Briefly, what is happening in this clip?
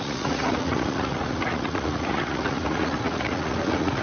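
Wind buffeting the microphone over the steady running of a Bajaj Avenger single-cylinder motorcycle engine and road noise while cruising at highway speed.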